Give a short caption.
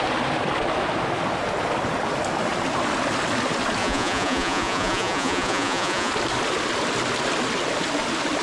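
Steady rush of water pouring and flowing at a waterfall, even and unbroken.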